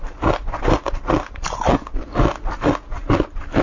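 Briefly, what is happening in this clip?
Close-miked crunching and chewing of ice dusted with matcha powder: a dense, steady run of bites and cracks.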